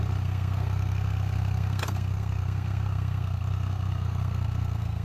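Triumph Speed Triple's three-cylinder engine idling steadily, with a single sharp click about two seconds in.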